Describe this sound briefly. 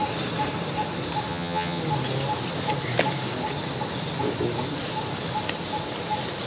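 Insects chirping steadily.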